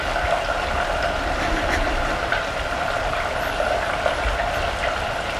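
Water running steadily, with a faint steady hum beneath it and a few light clicks.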